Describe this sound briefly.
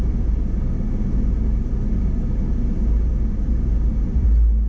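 Steady low rumble of an off-road vehicle driving slowly along a dirt trail.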